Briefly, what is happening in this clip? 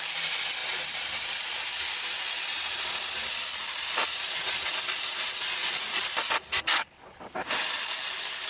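Oxy-fuel cutting torch hissing steadily as it cuts through sheet metal.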